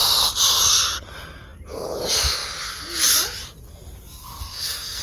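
A person making jet-engine whoosh noises with their mouth while flying a toy airliner: a long breathy hiss for about the first second, then several shorter breathy puffs.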